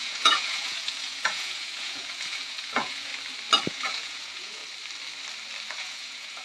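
A spatula stirring drumstick (moringa) leaves in a non-stick pan, with a few sharp knocks and scrapes against the pan (about 0.3, 1.3, 2.5 and 3.5 seconds in) over a steady sizzle as the leaves wilt with sprinkles of salted water.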